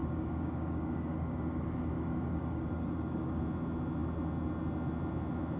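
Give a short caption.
Boeing 737-800's CFM56 jet engines running steadily, heard inside the passenger cabin as a constant drone with several fixed whining tones.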